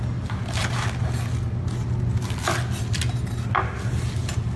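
Chef's knife slicing romaine hearts on a wooden cutting board: a handful of separate cutting strokes, the loudest about three-quarters of the way through, over a steady low hum.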